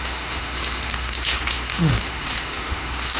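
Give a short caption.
Snack-bar wrappers crinkling and crackling as they are opened by hand, in many short, irregular crackles.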